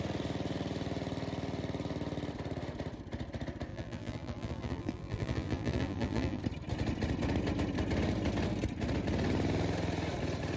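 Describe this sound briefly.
1960s Simplicity Sno-A-Way snowblower's small gasoline engine being started: several separate cranking attempts with brief firing and a short run that dies.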